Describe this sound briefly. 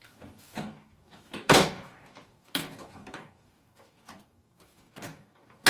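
Plastic snap-in clips of a 2019 Honda Pilot's top front trim panel popping loose one after another as the panel is pried up.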